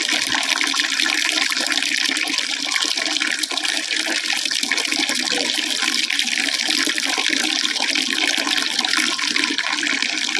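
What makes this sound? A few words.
running water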